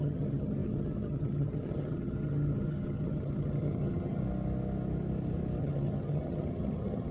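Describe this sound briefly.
Motorcycle engine running through an HTX aftermarket exhaust at low, steady revs while the bike rolls slowly in traffic.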